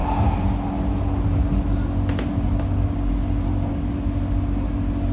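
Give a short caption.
Interior of a CSR Sifang C151A MRT train running at speed: a steady rumble of wheels on rail with a constant low hum from the car.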